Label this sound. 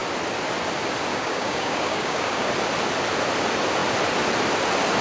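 rushing noise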